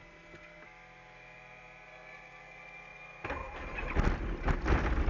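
A light aircraft's piston engine being cranked by its starter on a nearly flat battery, starting suddenly about three seconds in after a faint steady whine. Several sharp pops come as the engine tries to catch.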